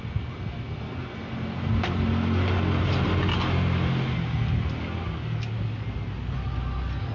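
A motor vehicle passing by: engine hum and road hiss swell about two seconds in, then fade over the next few seconds. A few light clinks of spoons on plates sound over it.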